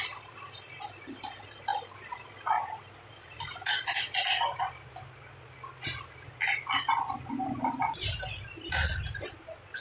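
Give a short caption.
Irregular small clicks, taps and scrapes of plastic and metal as a foot light fitting is pressed into a wall box and worked with a screwdriver.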